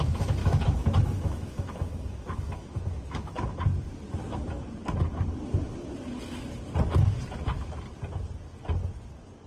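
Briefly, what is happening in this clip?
Typhoon wind gusts buffeting the microphone in driving rain.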